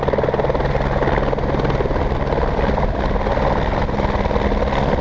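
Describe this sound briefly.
Light helicopter flying in to land and touching down.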